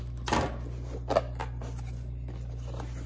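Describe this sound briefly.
Scissors cutting through the tape and cardboard of a small shipping box, with the cardboard flaps being handled. Scattered sharp clicks and knocks.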